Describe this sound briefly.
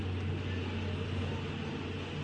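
Street traffic with a vehicle engine running close by: a steady low engine hum over continuous road noise.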